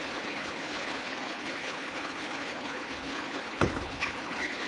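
Steady hiss of hall ambience, then about four seconds in a quick run of sharp clicks of a table tennis ball struck by the bats and bouncing on the table, the first click the loudest.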